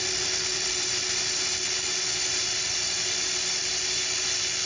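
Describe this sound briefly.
LightWELD XC handheld laser welder, set to 1500 watts with wire feed and argon shielding, running a fillet bead on quarter-inch steel plate: a steady high hiss and sizzle, with a faint steady hum underneath.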